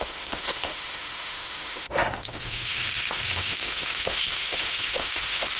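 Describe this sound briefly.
Sharp plastic clicks and taps from handling toy miniature kitchen pieces.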